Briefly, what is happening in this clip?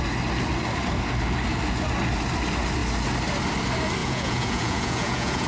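Bizon Z056 combine harvester running while cutting grain: its diesel engine and threshing machinery give a steady, loud mechanical noise.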